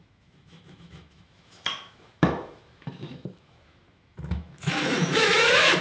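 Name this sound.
cordless drill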